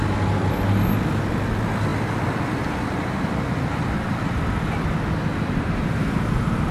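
City street traffic: car engines and tyres passing close by, a steady low noise, with a low engine hum that fades out about a second in.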